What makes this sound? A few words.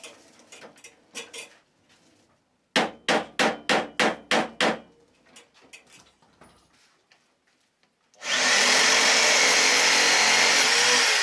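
hammer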